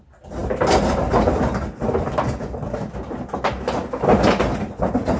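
Rustling and handling noise of bauble ornaments being hung on an artificial Christmas tree's branches, uneven with a few sharper rustles.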